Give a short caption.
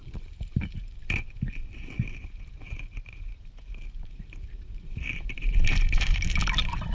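Muffled underwater sound picked up by a diver's camera: water gurgling and sloshing over a low rumble, with scattered knocks and bumps.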